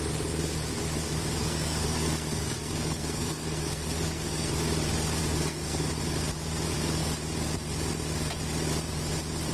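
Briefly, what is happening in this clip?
Band sawmill machinery running idle, with no log in the cut: a steady, loud drone with a low hum.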